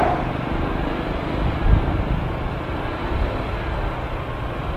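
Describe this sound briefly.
Honda Click 125i scooter's single-cylinder engine running at cruising speed, under a heavy rush of wind over the microphone.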